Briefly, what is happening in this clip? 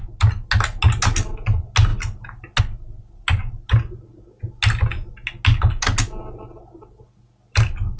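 Typing on a computer keyboard: runs of quick keystrokes with a few short pauses.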